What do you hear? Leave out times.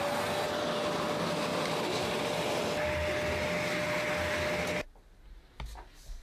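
A run of knocks and clatter.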